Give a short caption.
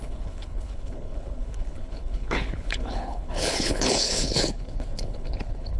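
A person chewing and biting soft, saucy meat close to the microphone.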